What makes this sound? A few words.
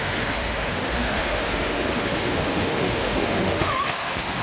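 tram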